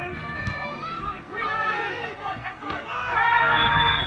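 Men's voices calling out across a football pitch during play, with several overlapping. Near the end comes a louder, higher-pitched shout.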